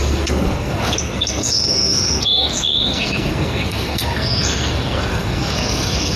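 Small birds chirping with short high calls and brief whistled notes, busiest about one and a half to two and a half seconds in, with a couple of sharp clicks.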